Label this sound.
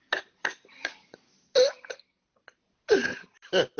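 laughter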